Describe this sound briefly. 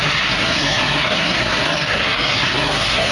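Sawmill machinery running: a steady engine drone with a constant hum and no break or change.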